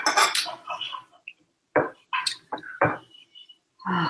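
Knife and fork clinking and scraping on a plate while cutting steak: a quick cluster of sharp clicks in the first second, then a few scattered clicks and short scrapes.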